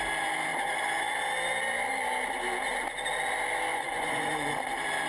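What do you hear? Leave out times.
Race car engine heard from inside the cockpit, revving up and dropping back again and again as the car is driven hard through the gears.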